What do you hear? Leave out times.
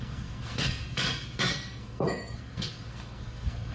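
Hand tool striking a steel truck wheel rim during tyre removal.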